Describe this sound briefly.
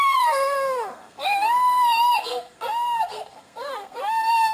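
A young child crying and whining inconsolably.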